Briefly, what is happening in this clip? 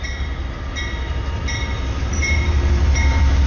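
Two Amtrak GE P42DC diesel locomotives pulling into the station past the microphone, their low rumble growing steadily louder.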